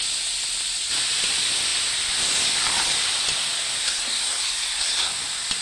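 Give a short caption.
Diced raw pork frying in a hot steel wok with garlic, onion and ginger: a steady sizzle.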